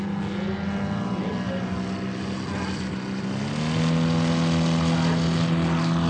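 Propeller engines of large radio-controlled model airplanes running steadily. About three seconds in, a second, louder engine joins at a slightly different pitch as a red-and-white high-wing model takes off at full power.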